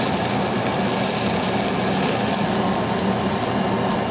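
Beef sizzling on a charcoal tabletop grill: a steady hiss with crackle.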